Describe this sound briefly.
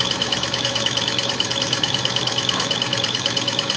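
Small Robart Stirling hot-air engine running on the residual heat of its glass hot cylinder, its alcohol lamp taken away: a light, rapid, even ticking of its pistons and linkage.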